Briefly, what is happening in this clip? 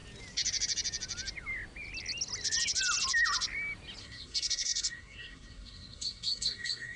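Several songbirds singing at once: overlapping short chirps, whistled phrases and quick trills.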